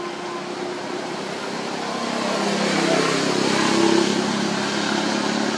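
A motor vehicle's engine humming past, growing louder to a peak about three and a half seconds in and then easing off.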